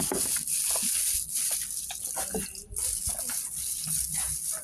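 Scattered small splashes and drips of water with light knocks, as wet kittens are rinsed in a perforated plastic basket with a plastic dipper.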